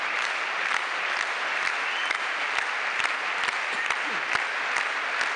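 Tennis stadium crowd applauding, a dense steady wash of clapping with single sharp claps close by standing out.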